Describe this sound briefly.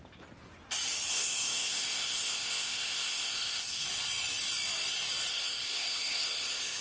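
Cordless angle grinder's abrasive disc cutting through a steel chain.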